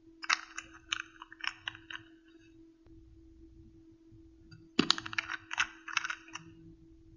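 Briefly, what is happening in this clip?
Close handling of small nail polish bottles.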